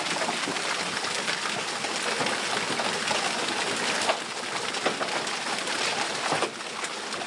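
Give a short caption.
Heavy rain mixed with hail pelting down: a dense, steady hiss full of small ticks of stones striking, with a few louder sharp knocks.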